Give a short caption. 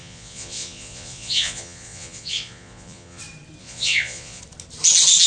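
Budgerigars giving short, downward-sliding chirps.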